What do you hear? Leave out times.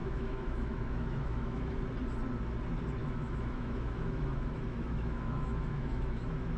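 New Holland 4030 tractor's diesel engine running steadily under load, heard from inside the cab while it drives along the hay windrows.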